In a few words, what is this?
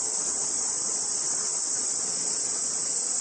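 insects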